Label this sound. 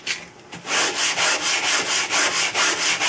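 sanding block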